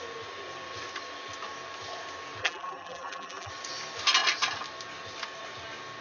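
Cookware clinking on a gas stove: a sharp click about two seconds in and a short clatter of metal about four seconds in, over a steady mechanical hum with a thin high tone.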